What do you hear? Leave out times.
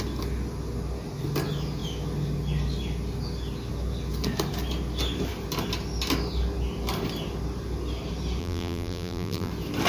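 Budgerigar flapping its wings and clambering on the wire bars of its cage.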